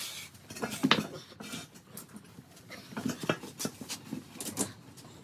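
Scattered light clinks and knocks of hand tools and metal parts being handled during a tire change, with a louder sudden sound right at the start.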